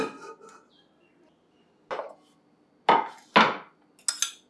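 Kitchen utensils and cookware being handled on a counter. At the start an item lands with a brief metallic ring, and four more knocks follow over the next few seconds.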